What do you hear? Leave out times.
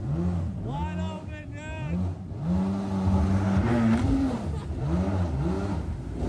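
Mini jet boat's engine revving up and dropping back again and again in quick succession.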